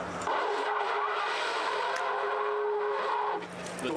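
An animal horn blown as a war horn, sounding one long steady note. The note starts about half a second in and lasts about three seconds.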